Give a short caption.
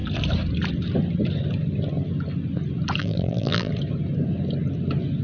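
Wet fishing line being hauled in by hand over the side of a small outrigger boat into a basin, with scattered small clicks and water slosh over a steady low rumble.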